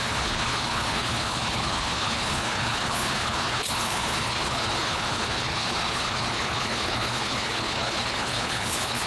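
A golf chip shot with an 8-iron: one sharp click of the clubface striking the ball off the grass about three and a half seconds in, over a steady outdoor background hiss.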